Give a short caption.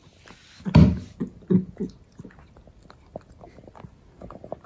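A cat chewing and biting cheese close to the microphone, a run of small clicking mouth sounds.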